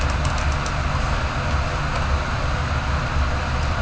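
A few faint, light clicks in the first second or so, over a steady low electrical hum.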